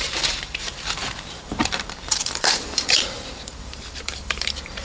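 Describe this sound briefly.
Plastic paint bottles and cups being handled: scattered clicks, crinkles and rustles.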